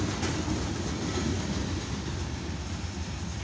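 Rear of a CSX mixed freight train passing: the freight cars' steel wheels rolling on the rails, a steady low rumble that slowly fades as the last tank car goes by.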